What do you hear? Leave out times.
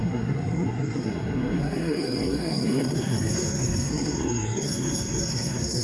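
KRL Commuter Line electric train rolling slowly into the station, its rumble growing louder.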